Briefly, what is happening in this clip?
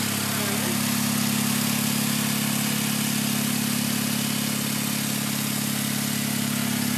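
Motorcycle engine idling steadily at an even, unchanging speed.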